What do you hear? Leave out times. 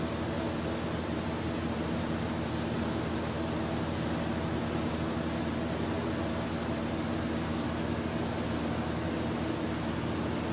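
Walter Helitronic Vision CNC tool grinder running: a steady hiss over a low hum of several steady tones, without change.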